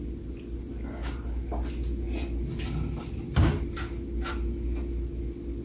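Light clicks and rustles of kitchen handling over a steady low hum, with one sharp knock about three and a half seconds in.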